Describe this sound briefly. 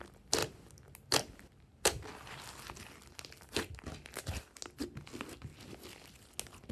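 Glossy slime mixed with clay and glitter being stretched, folded and pressed by hand, giving irregular sticky crackles and sharp popping clicks as trapped air breaks out.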